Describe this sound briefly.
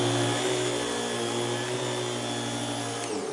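Eureka Express canister vacuum with its powerhead running steadily.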